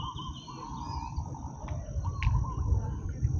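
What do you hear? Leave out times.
Birds chirping and calling over and over, with a steady high insect drone underneath and a low rumble beneath it all.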